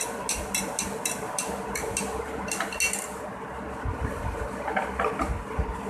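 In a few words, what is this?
spoon and glass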